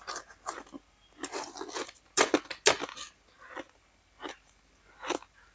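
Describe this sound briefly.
Close-miked crunching and chewing of shaved ice topped with passion fruit: many sharp crunches in irregular runs.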